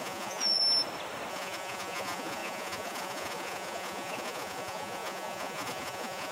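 Brown-headed cowbird calling: a single thin, flat, high whistle about a second in, then near the end a short squeaky phrase of quick high notes sweeping upward. A steady low background hiss runs underneath.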